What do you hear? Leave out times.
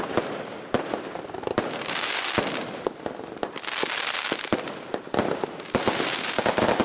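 Lesli 'After Midnight' 40-shot consumer firework cake firing shot after shot: sharp launch and burst bangs with crackling, hissing star tails between them.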